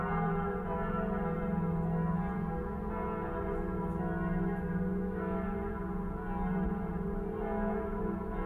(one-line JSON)
{"title": "Tura St, Jerusalem, Israel - Cave at Bloomfield park", "date": "2019-12-01 09:00:00", "description": "Cave at Bloomfield park\nChurch bells", "latitude": "31.77", "longitude": "35.22", "altitude": "769", "timezone": "Asia/Jerusalem"}